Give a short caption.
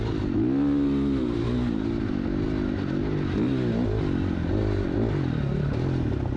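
Husqvarna FX 450 dirt bike's four-stroke single-cylinder engine under way on a trail, its revs climbing and dropping over and over as the throttle is worked.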